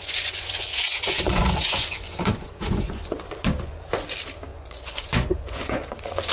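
Hands gathering and handling cut raw cabbage leaves on a cutting board: irregular rustling and crackling of the crisp leaves, loudest about half a second in.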